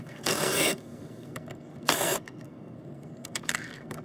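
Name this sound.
cordless drill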